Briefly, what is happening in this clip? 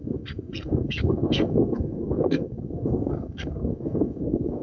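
Chukar partridge calling.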